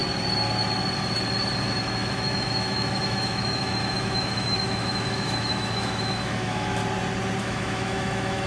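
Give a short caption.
Fire engine running steadily to drive its aerial ladder as the ladder extends.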